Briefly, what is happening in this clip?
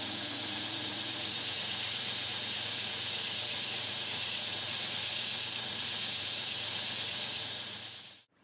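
Belt grinder running steadily: a constant hiss from the belt with a low motor hum underneath.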